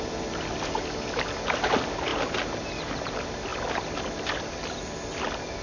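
Water splashing and sloshing in irregular bursts, as crocodiles move and thrash in shallow water.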